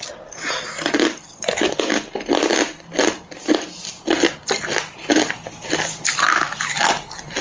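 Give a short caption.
Hard clear ice being bitten and chewed, an unbroken run of sharp crunches and cracks as the chunks break between the teeth.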